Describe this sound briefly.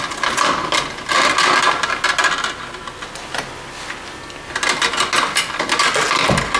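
Loose 14/4 Romex conductors, insulated wires and bare copper grounds, rustling and scraping against one another as they are pulled apart by hand, in two spells of rapid scratchy clicks.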